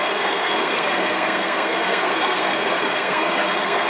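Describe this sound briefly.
Aquarium equipment running: an even, steady hiss of water and motor noise with several faint high whining tones held throughout.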